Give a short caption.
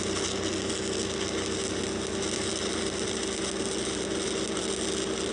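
Shielded metal arc (stick) welding on 6-inch schedule 80 steel pipe, an 8010 rod burning in a downhill cap pass: the arc sizzles evenly and without a break, with a steady hum underneath.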